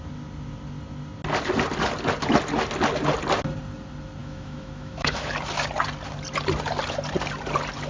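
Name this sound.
hose water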